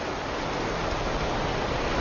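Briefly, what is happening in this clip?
Swollen river rushing over rapids.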